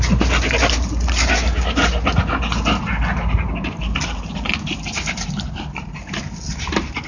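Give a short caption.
German Shepherd dog panting hard while tugging and biting on a rubber toy, with a quick run of short rustles and knocks from the toy and handling.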